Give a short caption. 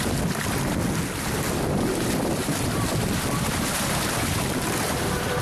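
Wind buffeting the microphone over the steady wash of waves and water, aboard a sailboat under sail.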